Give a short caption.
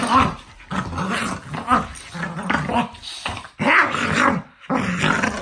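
Two dogs play-fighting, growling in short, irregular bursts as they mouth at each other.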